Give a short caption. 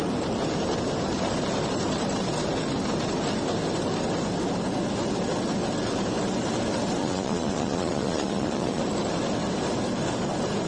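Homemade rail cart powered by a Suzuki 125cc two-stroke engine, running steadily while travelling along the track, mixed with the rumble of its steel train wheels on the rails.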